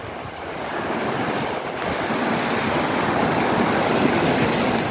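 Sea surf washing in over shallow beach sand: a steady rush of breaking waves that swells about a second in.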